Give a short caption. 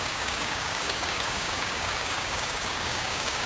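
Steady rain falling, an even hiss of drops on hard surfaces.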